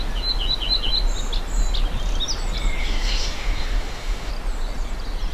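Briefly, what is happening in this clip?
Several songbirds singing and calling, many short high notes throughout.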